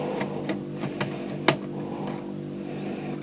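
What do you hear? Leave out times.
Small sharp clicks and ticks of a screwdriver working the fan screws in a laptop's plastic base, scattered and irregular.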